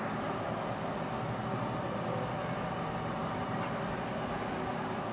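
Engine of heavy road-paving machinery running steadily, mixed with general street noise.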